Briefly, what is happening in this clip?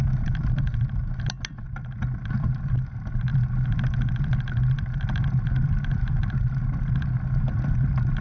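Mountain bike riding over a dirt forest trail, heard through a bike-mounted action camera: a steady loud rumble of tyres and frame vibration.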